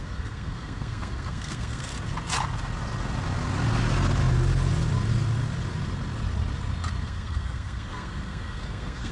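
A road vehicle passing by: a low rumble that swells about four seconds in and then fades, over a steady background of traffic. A single light click sounds a little before the swell.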